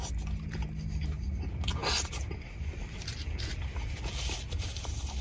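Chewing a mouthful of double Big Mac, with soft wet mouth sounds, over a steady low rumble. A brief rustling scrape about one and a half seconds in.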